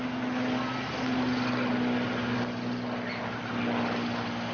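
Two Supermarine Spitfires flying past overhead, their V12 piston engines making a steady drone that swells a little about two seconds in.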